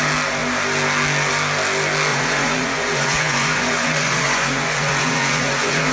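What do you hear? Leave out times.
Grave Digger monster truck's supercharged V8 running hard as the truck spins in circles on the arena dirt.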